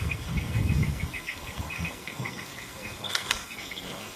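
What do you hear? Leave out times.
Male lion roaring.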